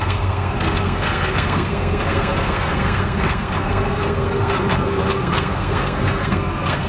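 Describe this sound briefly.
Heavy farm machinery running steadily: a low engine hum with wavering whines and light rattles.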